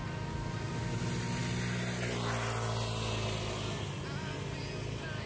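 A motor engine running steadily, growing louder for a moment about two and a half seconds in as if passing close by.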